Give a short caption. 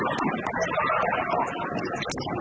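Badminton arena crowd noise with a few sharp racket-on-shuttlecock hits during a doubles rally.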